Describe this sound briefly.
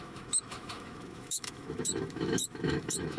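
Degu giving its alarm call.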